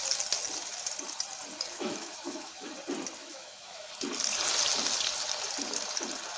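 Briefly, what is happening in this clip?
Breadcrumb-coated bitter gourd slices deep-frying in hot oil in a steel pan.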